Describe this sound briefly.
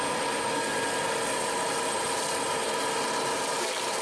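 Cat 522 tracked feller buncher running, its diesel engine and spinning disc-saw felling head giving a steady high whine.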